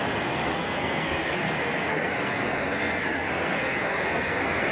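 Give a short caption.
Steady rush of splashing water from fountain jets falling into pools.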